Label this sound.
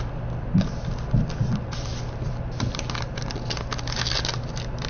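foil wrapper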